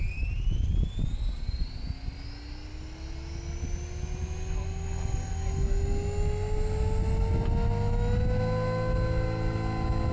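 Align T-Rex 500 electric radio-controlled helicopter spooling up and taking off: the motor and rotor whine climbs steadily in pitch as the head gains speed, then settles to a steady pitch near the end.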